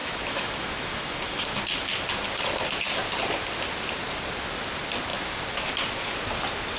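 A cat's claws scratching and scrabbling at a sisal-rope scratching post: clusters of sharp, quick scratches, busiest about one and a half to three and a half seconds in, with a few more scattered later.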